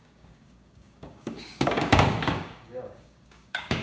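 Several heavy thuds and knocks, the loudest around two seconds in and a sharp one just before the end, as a small wooden child's chair is knocked about and set down on a hard floor.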